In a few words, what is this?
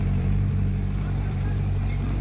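engine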